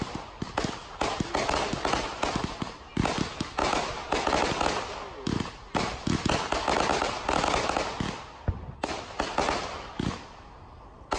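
200-gram consumer firework cakes firing: rapid launch thumps and shell breaks in dense clusters of crackling pops. A lull comes about ten seconds in, before a last few bangs.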